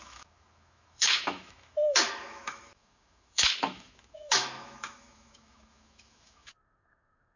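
Pistol crossbow shots striking an iPod Touch: sharp cracks in two similar pairs, the second crack of each pair with a short falling ring.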